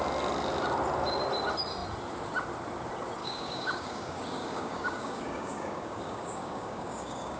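Outdoor garden ambience with a steady background hiss, over which birds give a few short calls, three sharper ones about a second apart in the middle, and faint high chirps.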